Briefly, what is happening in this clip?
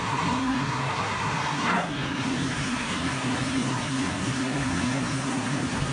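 Steady machine hum and the roar of water being churned by the agitator inside a stainless food-processing cook vessel.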